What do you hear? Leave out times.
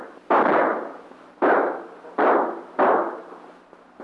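Gunfight: about twenty gunshots fired at irregular intervals, some in quick runs of two or three, each dying away briefly, over the steady low hum of an old film soundtrack.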